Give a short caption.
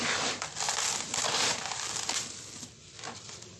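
Hands crushing and crumbling dry lumps of packed sand: a steady run of irregular, gritty crunches, some much louder than others.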